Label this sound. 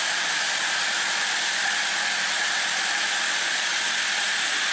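assembly machine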